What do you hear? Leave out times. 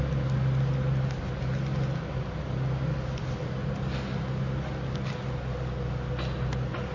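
A steady low hum.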